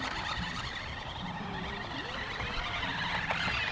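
Electric motor and gears of an RC toy Jeep whining as it drives over dirt, with a thin high whine coming in near the end.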